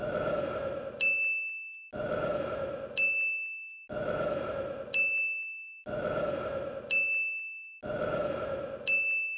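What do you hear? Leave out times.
A man's long burp followed at once by a bright ding.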